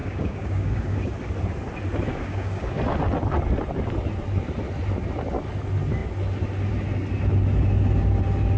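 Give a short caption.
Motorboat engine running under way, a steady low hum, with the rush of the churning wake.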